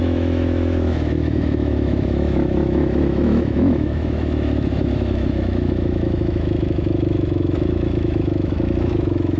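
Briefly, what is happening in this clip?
Kawasaki KFX400 quad's single-cylinder four-stroke engine running under way.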